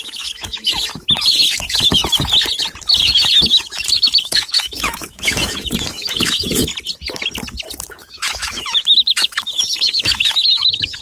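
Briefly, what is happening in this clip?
A brood of domestic chicks peeping, many high chirps overlapping.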